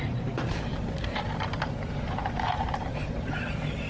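Close-miked mouth sounds at the rim of a plastic cup, ASMR-style: scattered small clicks and smacks.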